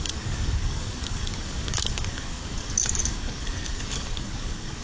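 Metal climbing hardware (carabiners and rope devices on a harness) clicking and clinking now and then as the rope is handled, with a sharp clink about two seconds in and a brief metallic ring about a second later, over a steady low rumble.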